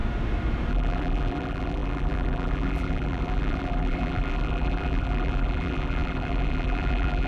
Köln, Deutz, railroad viaduct - train traffic
sounds of trains traffic passing on various layers. entrance to the Deutsche Bahn factory premises.
(tech: Olympus LS5 + Primo EM172 binaural)